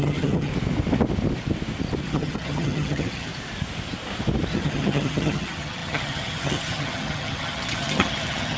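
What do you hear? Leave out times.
British Rail Class 121 single-car diesel multiple unit approaching, its engine and wheels on the rails growing steadily louder as it nears.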